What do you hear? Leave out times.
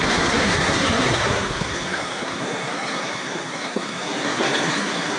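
Small sea waves washing against shore rocks: a faint, steady wash with light splashes here and there.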